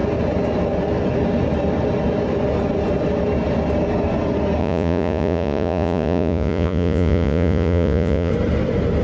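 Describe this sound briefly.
Batter-coated beef pieces deep-frying in a wok of hot oil, sizzling over the loud, steady roar of a gas wok stove.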